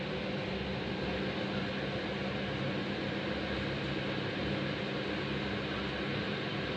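Freight train of open wagons rolling past close by: a steady rumble of wheels on the rails with a low hum underneath that fades near the end, heard through a window pane.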